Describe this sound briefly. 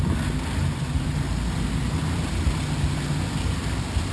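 Jeep Wrangler's engine running steadily at low speed as it drives through a shallow creek, heard from inside the cab as a constant low rumble.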